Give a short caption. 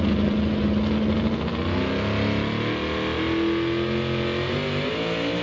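Supercharged engine of a modified 4x4 pulling truck at full throttle pulling the sled.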